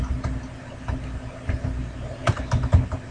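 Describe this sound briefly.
Typing on a computer keyboard, keystrokes coming in short irregular bursts with pauses between them.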